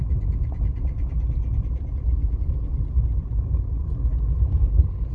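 Car driving, with a steady low engine and road rumble heard from inside the cabin.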